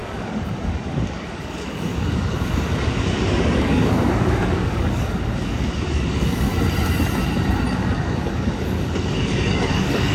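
Departing Amtrak passenger train of bi-level cars rolling past at close range, a steady rumble of wheels on rail. It grows louder about one and a half seconds in and again near the end as the train gathers speed.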